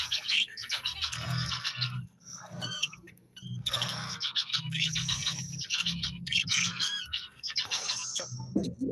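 Caged birds calling: rapid, repeated high chirping and chattering from small parrots, with pigeons cooing low underneath.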